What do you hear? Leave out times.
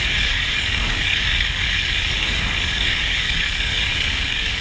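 Powerboat running at speed, heard from on board: a loud, steady mix of engine rumble and rushing hiss from wind and water.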